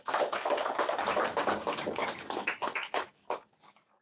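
A small audience applauding: a spatter of overlapping hand claps that thins out to a few last single claps about three and a half seconds in.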